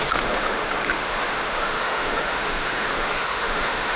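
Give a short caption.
Small, clear mountain stream running: a steady rush of water.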